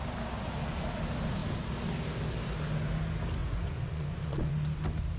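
Steady outdoor noise: a low, buffeting rumble typical of wind on the microphone over an even hiss, with a low hum in the second half and a faint click about four and a half seconds in.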